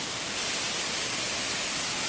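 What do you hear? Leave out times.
Düden Waterfall's cascades pouring into the pool below: a loud, steady rushing hiss of falling and churning water.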